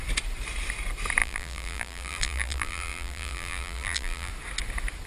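Wind rumbling on a body-worn camera's microphone during a rock scramble, with scattered small clicks and scrapes of hands and boots on rock and a louder rustle near the end.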